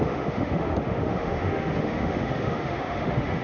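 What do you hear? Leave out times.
Carrier Transicold XTC trailer refrigeration unit running steadily during its automatic pretrip test, its diesel engine and fans making a constant loud drone.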